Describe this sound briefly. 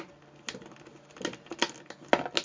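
Plastic housing and small parts of a cordless drill being handled and fitted together by hand.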